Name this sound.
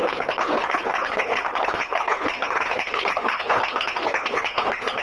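clapping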